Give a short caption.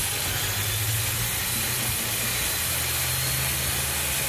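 Electric streamliner motorcycle's rear wheel and Goodyear land-speed racing tire spun up on a stand by its electric drive motor toward about 220 mph: a loud rushing hiss with a faint rising whine.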